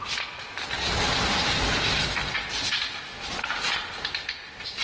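Rustling and crackling handling noise with many scattered clicks, like something being rubbed and crumpled close to the microphone.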